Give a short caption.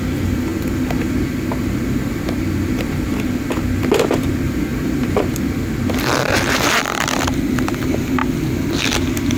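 Wooden micrometer cases being handled and shifted about in a drawer.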